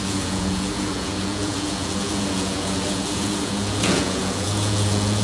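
EGO Select Cut XP battery-powered self-propelled mower running steadily, its electric motor and dual blades cutting through long, wet grass with a steady hum. A brief sharp crack comes about three and a half seconds in. The hum then grows a little louder as the mower comes closer.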